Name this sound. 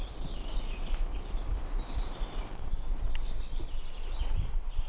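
wind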